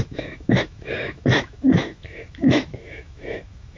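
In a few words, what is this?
sneeze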